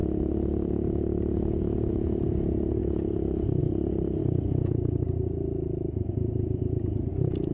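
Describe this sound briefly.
Kawasaki KLX110's small four-stroke single-cylinder engine running under way, its pitch rising and falling with the throttle.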